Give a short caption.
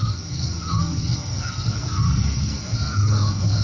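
Stone roller worked back and forth over a flat grinding stone, crushing whole spices with a low scraping sound that comes and goes. Crickets chirr steadily and a bird calls again and again behind it.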